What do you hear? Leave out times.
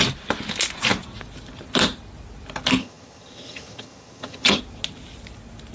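Glossy metallic slime squeezed and pressed with fingers, giving sharp pops and crackles as trapped air bursts.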